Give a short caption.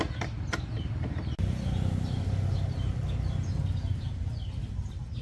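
Chickens clucking repeatedly, with a few sharp clicks of metal parts being handled and fitted on an electric hand planer.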